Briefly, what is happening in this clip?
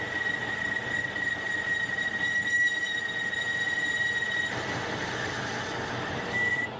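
Metal lathe running as it turns down a valve stem between centres. A steady high-pitched squeal from the cut comes and goes in three long spells over the lathe's running sound.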